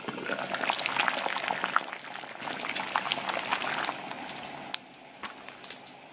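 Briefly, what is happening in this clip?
Packaging rustles briefly as the cardboard box is handled.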